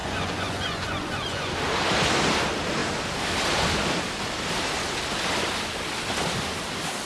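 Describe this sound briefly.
Ocean surf breaking and washing up on a beach, wave after wave in slow swells, with wind.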